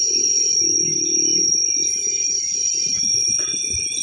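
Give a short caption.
Insect chorus: a steady high-pitched drone with fainter overlapping trills above and below it.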